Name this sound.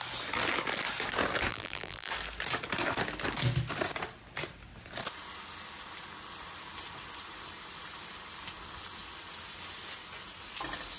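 plastic bag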